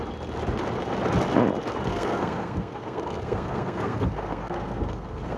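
Heavy rain falling on a car's roof and windshield, heard from inside the cabin as a steady hiss that briefly grows louder about one and a half seconds in.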